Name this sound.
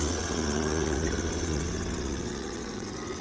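vehicle engine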